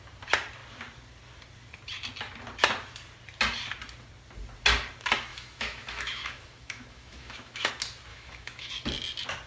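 Flat iron working on hair: the plates clack open and shut in a string of sharp, irregular clicks, with the soft rustle of hair sliding between them.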